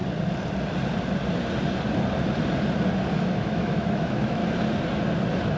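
Several single-cylinder four-stroke OHV clone kart engines running together in a steady drone at low pace speed, as the karts circle in formation before the start of the heat.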